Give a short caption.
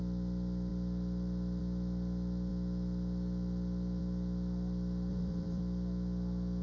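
Steady electrical mains hum: a constant low buzz with evenly spaced overtones, unchanging throughout, with nothing else heard.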